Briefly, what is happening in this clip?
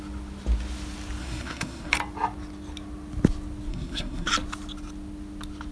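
Scattered light clicks and rustles of a plastic motorcycle turn-signal relay being handled among the wiring connectors.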